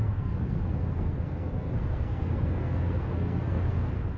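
Steady road noise inside a moving pickup truck's cabin: a low drone with tyre and wind hiss over it.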